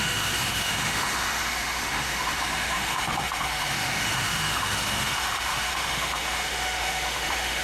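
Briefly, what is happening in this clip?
KitchenAid 14-cup food processor running, its motor whining steadily while cauliflower pushed down the feed tube is shredded. Irregular clattering knocks come as pieces hit the spinning disc.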